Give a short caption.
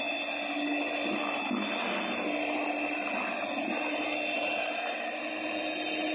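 Miyako electric hand mixer running, its twin wire beaters whisking cake batter in a stainless steel bowl. A steady motor whine with a hiss above it, rising quickly in pitch as it starts up, with a few light knocks of the beaters against the bowl.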